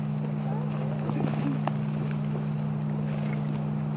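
A steady low hum over an even hiss, with a few faint clicks and snaps between about one and two seconds in.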